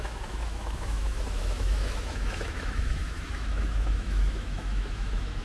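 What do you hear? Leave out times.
Street traffic.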